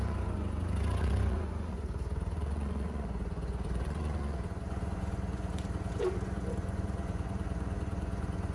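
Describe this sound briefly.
Propane-fuelled Clark forklift engine running close by, its pitch rising and falling as it drives carrying a bulk bag of sand.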